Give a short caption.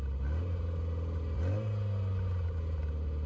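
Classic Mini Cooper's A-series four-cylinder engine blipped several times through a freshly fitted larger-bore RC40 sports exhaust with the catalytic converter deleted. Each time the pitch jumps up and sinks back toward idle.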